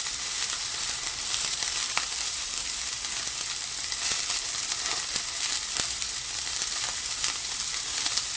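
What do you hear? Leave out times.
Beef sizzling on a hot tabletop grill: a steady crackling hiss with many small pops of fat.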